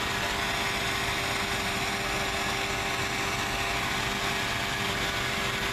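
Hot-air balloon's propane burner firing steadily into the envelope during hot inflation, a continuous rushing roar, with a steady mechanical hum underneath.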